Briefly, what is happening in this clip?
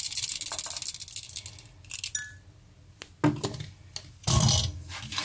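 Loose No. 8 birdshot pellets rattling and clinking against a ceramic mug as they are stirred and spread with a small tool.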